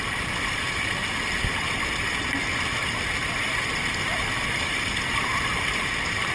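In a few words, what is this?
stream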